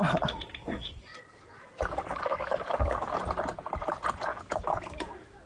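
Water glugging and splashing out of an upturned plastic water bottle into a drip coffee maker's reservoir, starting about one and a half seconds in and lasting about three seconds. A short, louder sound comes right at the start.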